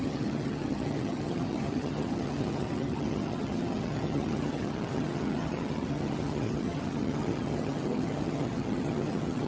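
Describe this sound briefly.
Floodwater rushing.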